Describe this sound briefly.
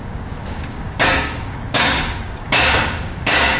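Hand tool working on metal in the engine bay: a few light clicks.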